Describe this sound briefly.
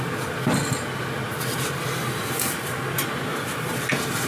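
Scattered small metallic clicks and taps as carburetor parts and a screwdriver are handled during reassembly, a dozen or so irregular knocks, over a steady background hum.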